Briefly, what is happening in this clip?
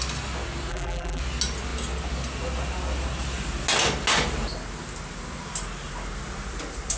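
Metal parts of an old Royal typewriter's carriage and linkage clinking and clicking as they are handled and taken apart.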